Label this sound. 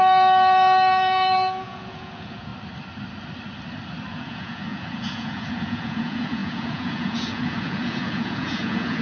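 train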